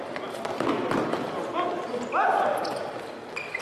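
Handball practice in a sports hall: sharp thuds of the ball being bounced, passed and caught, short squeaks of sports shoes on the hall floor, and a loud shout from a player about two and a half seconds in, all echoing in the hall.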